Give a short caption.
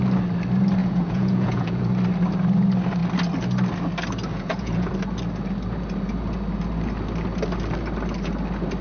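Jeep engine running as it drives over a rough dirt road, heard from inside the vehicle, with the body and loose gear rattling and clattering over the bumps.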